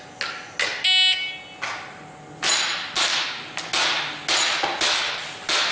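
Shot-timer start beep, then about a second and a half later a rapid string of about ten airsoft pistol shots and clanging hits on steel plates over roughly four seconds, some of them ringing.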